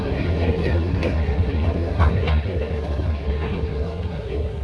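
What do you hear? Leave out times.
Freight train of covered grain hopper cars rolling past on the rails: a steady low rumble of steel wheels on track.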